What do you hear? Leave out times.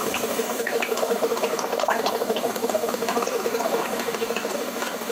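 Cooking oil poured in a thin stream from a bottle into a non-stick kadai on a lit gas stove: a faint steady trickle with scattered light ticks.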